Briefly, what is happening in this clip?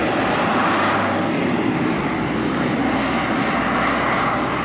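Harrier jump jet's Rolls-Royce Pegasus turbofan running loud and steady while the jet hovers on vectored thrust: a continuous jet rush that swells and eases slightly.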